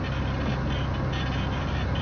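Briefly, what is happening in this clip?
Scallop fishing boat's diesel engine running steadily under load, with scattered knocks and rattles over it.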